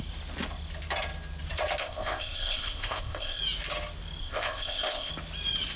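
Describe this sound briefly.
Aluminium extension ladders being handled and shifted through wooden framing: scattered sharp metallic clanks, knocks and rattles.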